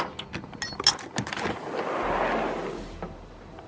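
A door's chrome lever handle and lock being worked: a quick run of sharp metallic clicks and clacks with a brief ring. About two seconds in comes a soft rushing swell, most likely the door swinging open.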